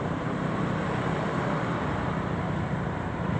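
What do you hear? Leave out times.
Motorcycle riding slowly through dense rush-hour traffic: its own engine and the engines of the many motorcycles and cars around it running steadily, with road noise, a constant mix without any single standout event.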